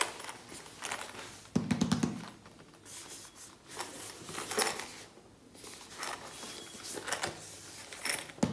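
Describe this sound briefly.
Handling of hard-shell unicorn pencil cases: taps, clicks and scrapes on the moulded cases, plastic packaging rustling, and a zipper being run open.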